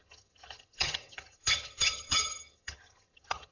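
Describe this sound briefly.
A spoon stirring egg salad in a glass mixing bowl: irregular scrapes and clinks against the glass, with wet, soft squishing of the mayonnaise-coated chopped egg.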